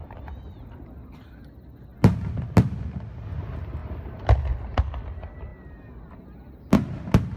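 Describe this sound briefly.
Aerial firework shells bursting overhead, about ten sharp booms over a low rumble.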